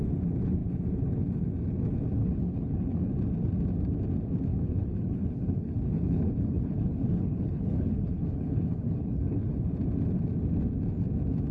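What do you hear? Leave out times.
Airbus A330-200 jet engines and rushing airflow heard from inside the cabin during liftoff and initial climb: a steady, deep roar.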